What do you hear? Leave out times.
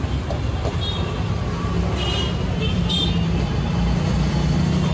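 Street traffic rumble.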